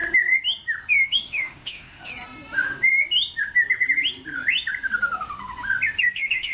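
Caged white-rumped shama (murai batu) singing loudly: a fast, varied run of whistled phrases, the notes sliding up and down, with a couple of harsh rasping notes a little over one and a half seconds in.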